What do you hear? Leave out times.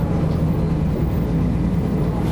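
MAN NG 262 articulated city bus driving.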